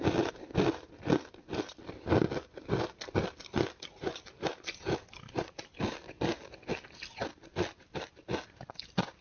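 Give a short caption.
Ice cubes coated in matcha powder being bitten and chewed close to a clip-on microphone: crunching and cracking of ice, many crunches in quick succession.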